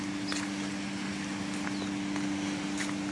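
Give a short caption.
A steady low machine hum of two even tones under a constant hiss, with scattered short high chirps and clicks.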